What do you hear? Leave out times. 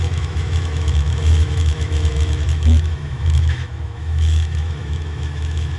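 Porsche 924 race car's four-cylinder engine running hard, heard from inside the cabin.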